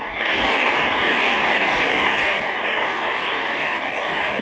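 Congress audience applauding, a dense burst of clapping that starts shortly in and cuts off abruptly near the end, on an old 1930s recording.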